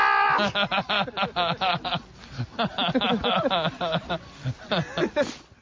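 A person lets out a loud yell on landing in deep snow, then laughs in quick breathy bursts for several seconds.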